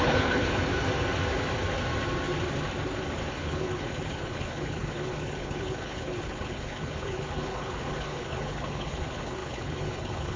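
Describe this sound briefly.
Cars and a van driving over the level crossing, each passing swelling and fading.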